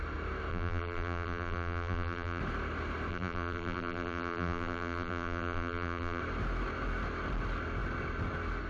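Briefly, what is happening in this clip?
Wind rushing and buffeting over a motorcycle-mounted camera's microphone at highway speed, with the motorcycle's engine running steadily underneath and a loose shirt flapping in the wind.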